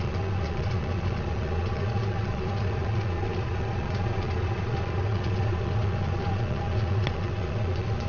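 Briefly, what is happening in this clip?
Protherm Lynx 24 kW gas boiler running with a steady low hum.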